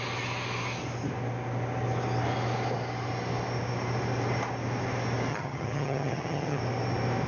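Steady low machinery hum in a machine shop, with two hissing bursts of about a second and a half each, one at the start and one near the end.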